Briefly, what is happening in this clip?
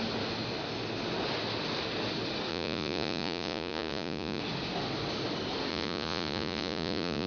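Subway train running on the rails, a loud steady rumble of wheels and cars.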